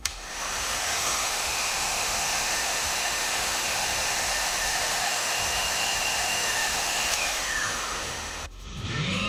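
Hot-air heat gun switched on with a click, running with a steady rush of air and a faint motor whine, shrinking heat-shrink tubing over the soldered leads of an XT30 plug. Near the end its whine slides down in pitch and it cuts off. A different sound with a wavering pitch then takes over.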